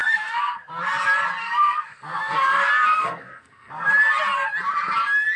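Goose honking, with calls that bend in pitch, in about four bouts separated by short pauses.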